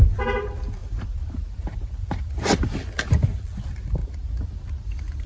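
Allen Edmonds Cody woven leather tassel loafers working a car's rubber-padded pedals: a thump about a third of half a second in, a brief squeak just after, then a few light taps and clicks, over a low steady rumble.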